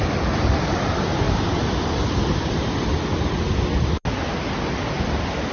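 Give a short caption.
Steady rush of water from a rocky mountain stream's cascades and pools, an even hiss with a deeper rumble in places, cut off abruptly for an instant several times as short clips are joined.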